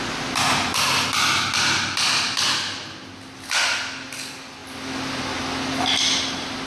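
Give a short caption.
Claw hammer striking a steel chisel to cut old solid-wood parquet strips out of a floor. The blows come in quick runs with pauses between, over a steady low hum.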